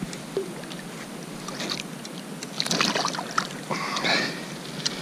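Small splashes and drips of water as a snapper is grabbed at the surface and lifted from the sea beside a kayak, with faint clicks and light knocks of handling, loudest a little past the middle.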